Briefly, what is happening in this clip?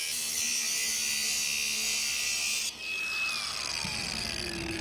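Angle grinder with a cut-off disc cutting through steel welds, a high whine over a harsh hiss, with short breaks in the cutting.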